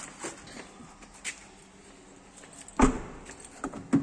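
A few small clicks and knocks, then a Toyota Glanza's car door thudding shut about three seconds in, followed by a smaller knock a second later.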